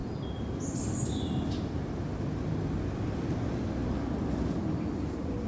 Birds in centre The Hague - Crows and Rose-ringed Parakeets recorded in the centre of The Hague (Den Haag).
Crows and Rose-ringed Parakeets recorded in the centre of The Hague (Den Haag).
Den Haag, The Netherlands, 18 July 2010